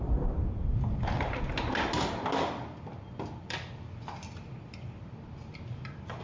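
Refrigerator door opening and aluminium soda cans knocking and clinking as one is taken from the door shelf: a cluster of scrapes and clicks, then a few single light clicks. A low rumble fades out over the first couple of seconds.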